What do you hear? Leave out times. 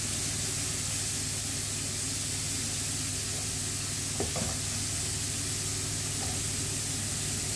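Pork fillets with garlic sizzling steadily in hot olive oil in frying pans.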